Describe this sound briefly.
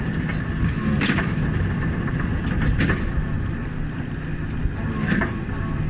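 New Holland 4900 large square baler running in straw behind its tractor.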